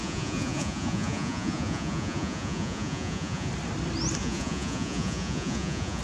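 Steady low outdoor background rumble with no clear events. Two brief, high, rising squeaks come through it, one about four seconds in and one at the very end.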